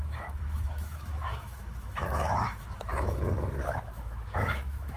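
Two standard poodles rough-housing, giving short bursts of play growling and huffing breaths, the longest a little past two seconds in and another about three seconds in.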